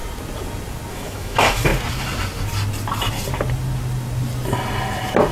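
Two sharp metal clicks about four seconds apart, the second louder, as a right-angle pick is worked between a tight rubber fuel hose and the steel line of a Subaru fuel filter, over a faint low hum.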